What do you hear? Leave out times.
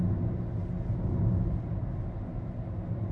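Maruti Suzuki Baleno being driven, heard from inside the cabin.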